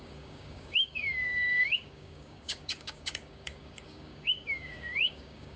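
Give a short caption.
Indian ringneck parakeet giving three whistled calls, each sliding down, holding and sweeping back up.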